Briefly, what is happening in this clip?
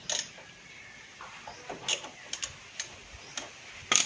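Irregular metallic clicks and clinks of a hand-held Torx tool working a motorcycle's front brake caliper bolt loose.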